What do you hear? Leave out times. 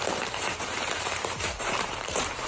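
Plastic bubble wrap crinkling and rustling as it is handled and unwrapped, with a few sharp crackles.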